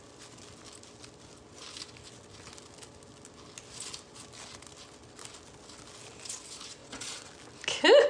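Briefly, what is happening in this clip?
Plastic deco mesh crinkling and rustling in soft, irregular bursts as it is pulled snug and twisted around a wire witch-hat frame.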